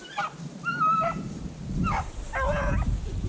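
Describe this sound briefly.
Rabbit hounds barking and yipping in many short, high cries, some bending in pitch.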